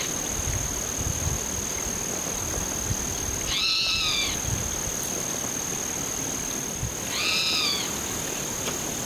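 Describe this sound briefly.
Spotted towhee giving its contact call.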